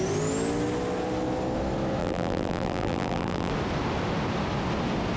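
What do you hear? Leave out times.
Drag car engine at full throttle during a pass, heard from a camera mounted on the car.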